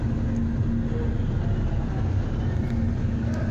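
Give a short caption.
A small passenger ferry's engines running under way, with a steady low rumble and a steady hum that comes and goes.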